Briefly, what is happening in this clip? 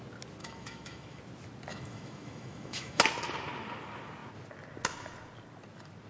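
Badminton racquet striking shuttlecocks: about four sharp cracks.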